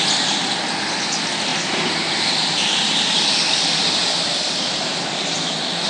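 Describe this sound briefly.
Small go-kart engines buzzing as several karts lap an indoor track.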